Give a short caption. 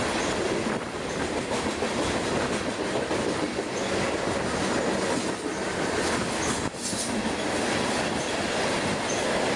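Freight train of open-top coal cars rolling past close by: a steady rumble of steel wheels on rail, with a sharp click-clack now and then as wheels cross rail joints.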